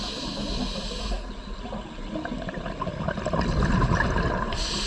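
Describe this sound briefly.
Scuba diver breathing through a regulator underwater, heard close.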